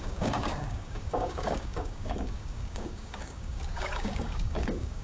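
A small rowboat being pushed up out of the water onto a ramp of wooden boards: irregular knocks and scrapes of the hull against the boards.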